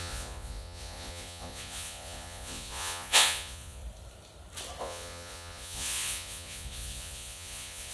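New Pirelli Cinturato tubeless tyre being worked onto a Fulcrum Racing 6 DB rim by hand: the rubber bead rubs and scrapes against the rim, with one sharp snap about three seconds in and a smaller click a little later.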